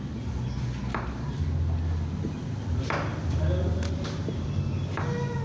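Kitchen knife chopping peeled potatoes on a cutting board: three sharp knocks of the blade against the board, about two seconds apart.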